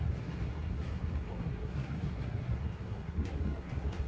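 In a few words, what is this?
tram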